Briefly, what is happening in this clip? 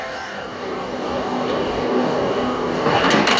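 WMW Fritz Heckert BR 40x1250 radial drilling machine running, with a steady mechanical drive noise and a sharp click as a control is worked.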